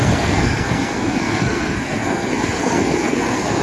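Sea surf breaking and washing up the beach in a steady rush, with wind buffeting the microphone in low rumbles.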